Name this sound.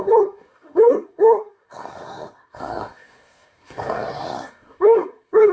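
dog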